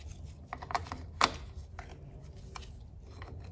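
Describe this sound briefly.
Sharp clicks and light rustling as gloved hands handle the small rocker switch and its mounting plate on a drill press head.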